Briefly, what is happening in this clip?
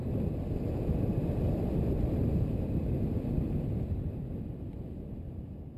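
Wind buffeting a helmet-mounted camera microphone as a mountain bike gathers speed down a grassy meadow, mixed with the rumble of the tyres on the grass.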